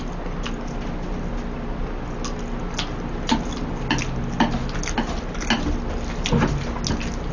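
Wooden chopsticks digging wet, sauced spaghetti out of a metal tray and dropping it onto a plate. The sound is a run of short, wet clicks and squelches, about one every half second.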